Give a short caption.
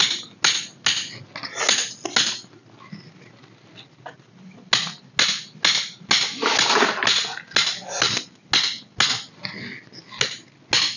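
Freshly lit campfire of dry sticks crackling.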